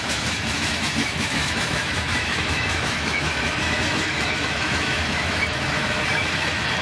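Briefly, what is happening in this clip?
Freight train of hopper cars rolling past: steady wheel-on-rail rumble and clatter, with a thin steady high-pitched whine from the wheels.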